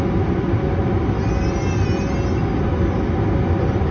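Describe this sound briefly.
Steady cabin roar of an Airbus A321neo climbing after takeoff, heard inside the cabin over the wing: its Pratt & Whitney geared turbofan engines and the rushing air make a deep, even rumble with a few faint steady tones on top.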